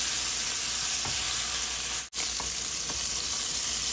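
Sliced skirt steak sizzling steadily in hot oil in a nonstick wok, with a few light ticks of the plastic spatula against the pan as the meat is scooped out. The sizzle drops out for a moment just past halfway.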